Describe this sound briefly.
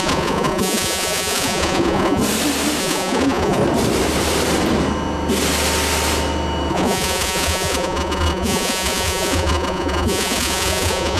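An R42 New York City subway car running through a tunnel.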